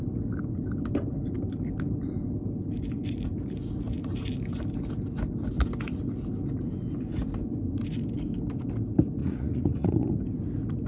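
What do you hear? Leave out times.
A cat crunching dry kibble, many short irregular crunches over a steady low hum.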